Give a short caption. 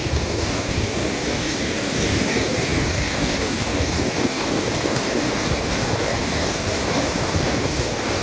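Muddy floodwater rushing steadily over the edge of a flooded road in a broad cascade, a continuous, even roar of water.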